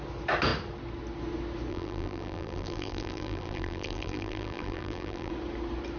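A sharp knock about half a second in, like a wooden pepper mill set down on a wooden counter, then beaten egg poured from a bowl into a small cast-iron skillet, with faint drips over a steady hum.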